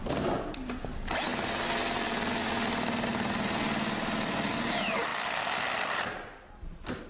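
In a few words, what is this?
cordless drill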